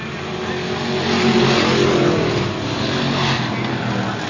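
Old-school dirt-track stock cars racing past at full throttle, engines loud. The sound swells as a car goes by, loudest from about one and a half to three and a half seconds in, and rises again near the end as another car passes.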